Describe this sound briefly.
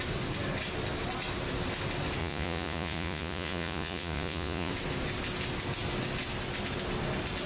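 MIG welding arc crackling and sizzling without a break as the weld is run, with a steady low hum underneath.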